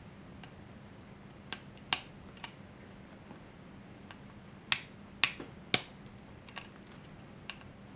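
Scattered sharp clicks and taps of small model-kit parts as the clutch assembly is pressed onto the mounting posts of a scale motorcycle engine model. About nine irregular clicks, the loudest a few around two and five seconds in.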